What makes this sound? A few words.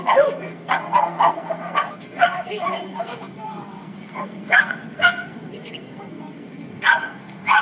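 dog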